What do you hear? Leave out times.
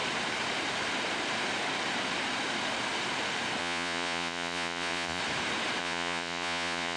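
Waterfall spilling in several streams down a stepped stone dam into a pool: a steady, even rush of splashing water.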